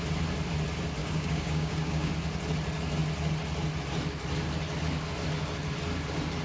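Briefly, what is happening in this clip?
Race car engine idling steadily.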